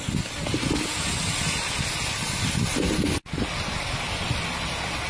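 Chinese kale frying in a hot wok: a steady sizzling hiss with a few soft knocks, cut off for an instant about three and a half seconds in.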